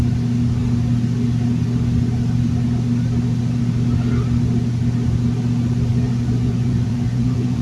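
A steady low hum over faint room noise, unchanging throughout.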